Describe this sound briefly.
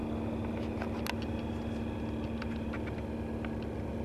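SeaRey amphibious light aircraft's pusher engine and propeller running steadily as the plane taxis on the water.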